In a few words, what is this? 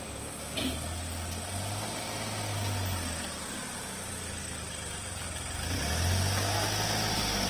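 engine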